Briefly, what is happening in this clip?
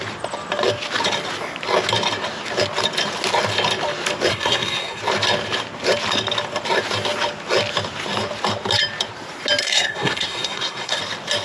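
Plain fencing wire being wrapped by gloved hands around a galvanised steel strainer post to tie it off: irregular rubbing and scraping of wire on metal, with many small clicks and ticks.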